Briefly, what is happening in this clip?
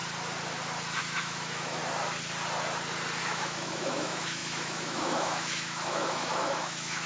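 A pressure washer jet blasting the rusty sheet metal inside a car body: a steady hiss of spray over a low, even hum, with splattering that flares as the jet sweeps across surfaces.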